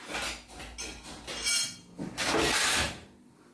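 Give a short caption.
Handling noises from taking apart a domestic embroidery machine: a few separate scrapes and knocks of plastic parts and casing.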